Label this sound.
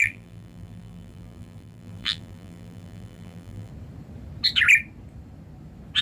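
bulbul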